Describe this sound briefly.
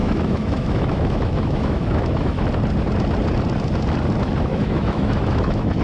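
Steady wind noise buffeting the microphone over a boat's engine running.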